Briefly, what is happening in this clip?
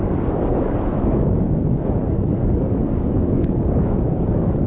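Wind from a paraglider's airspeed buffeting a pole-mounted camera's microphone: a steady, loud, low rush of air.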